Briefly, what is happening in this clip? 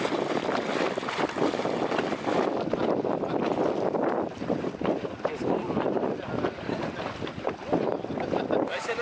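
Lake water splashing and lapping close to the microphone, with wind buffeting it.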